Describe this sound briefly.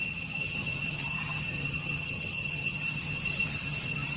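Insects droning: a loud, steady high-pitched chorus of the cicada kind, unbroken, over a low rumble.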